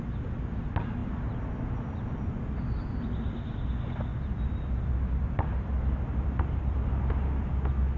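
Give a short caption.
A basketball bouncing on an outdoor asphalt court.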